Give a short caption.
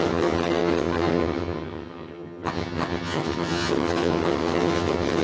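Fireworks display.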